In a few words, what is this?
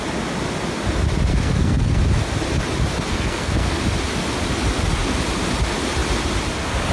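flowing water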